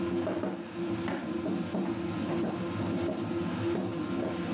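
Commercial dough mixer running at a slightly raised speed, kneading a focaccia dough of flour, water, yeast and oil, with a steady motor hum and irregular clicks and knocks from the bowl.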